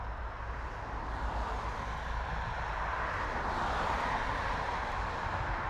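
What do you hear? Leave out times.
Road traffic going by: a city bus and cars passing with tyre and engine noise.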